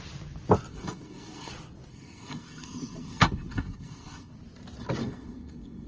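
Split firewood logs knocking as they are set down and stacked one by one inside a clay dome oven: three sharper wooden knocks, about half a second in, halfway through and near the end, with lighter clatter between.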